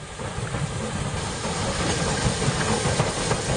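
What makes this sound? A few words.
steam train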